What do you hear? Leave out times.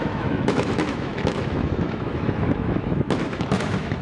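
Fireworks display: aerial shells bursting in quick succession, a continuous barrage of sharp bangs and crackling.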